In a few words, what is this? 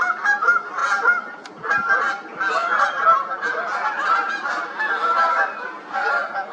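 geese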